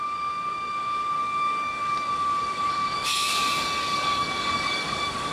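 Homemade 15 mm whistle rocket whistling in flight: one long, steady, high whistle that holds its pitch, with a short hiss about three seconds in.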